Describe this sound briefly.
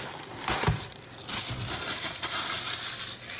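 Cellophane shrink-wrap being torn and crumpled off a trading-card box.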